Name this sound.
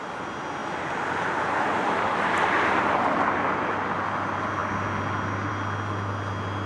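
vehicle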